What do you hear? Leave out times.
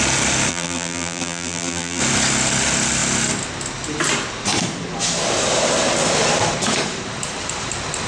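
Automatic template sewing machine stitching at high speed in several runs, a fast, steady mechanical chatter, stopping between runs with sharp clicks and clacks.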